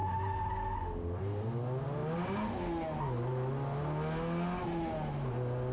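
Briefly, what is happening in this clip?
Drift car's SR20DET turbo four-cylinder engine heard from inside the cabin.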